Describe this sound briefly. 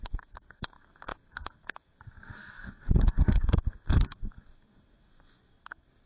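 A rider sliding down a snowy forest track, heard from a body-worn camera.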